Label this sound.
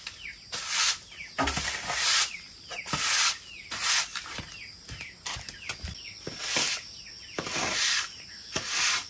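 hand tool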